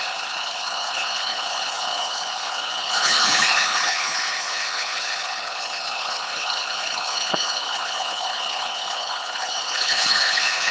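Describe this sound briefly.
Electric drill spinning a World's Finest Trimmer case trimmer steadily.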